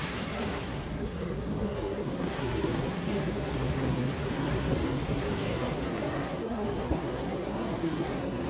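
Steady rush of wind and choppy sea waves, with a faint engine hum underneath whose pitch slowly wavers.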